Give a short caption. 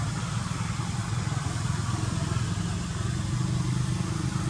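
Steady outdoor background noise with a low rumble underneath.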